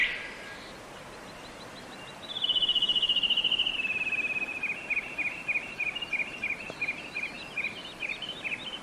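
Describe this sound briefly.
A songbird singing in a repeating pattern.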